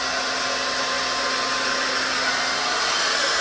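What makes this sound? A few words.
hair dryer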